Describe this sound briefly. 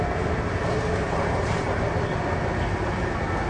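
Interior cabin noise of an MTR East Rail line Hyundai Rotem R-train, an electric multiple unit, running between stations. A steady rumble carries faint motor whine tones that drift slowly in pitch.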